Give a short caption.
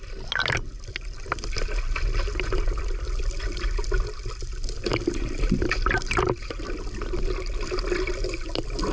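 Seawater heard through a camera held under the surface beside the boat.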